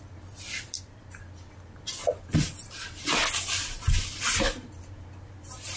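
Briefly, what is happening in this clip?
Handling noise: soft rustling, scuffs and a few dull thumps as stuffed plush toys are moved over a carpet and someone shifts about close to the microphone.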